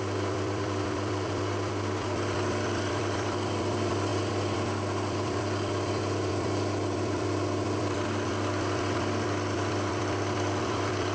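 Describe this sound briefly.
Milling machine spindle running with a steady low hum.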